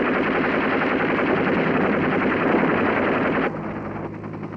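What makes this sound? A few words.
machine gun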